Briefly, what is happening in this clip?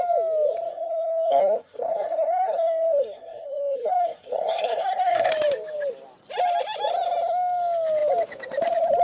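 Red-billed hornbill calling.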